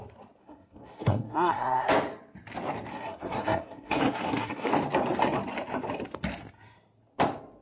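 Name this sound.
plastic bag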